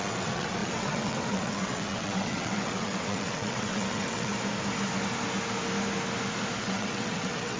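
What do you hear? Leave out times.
A steady machine hum under an even hiss, running without a break.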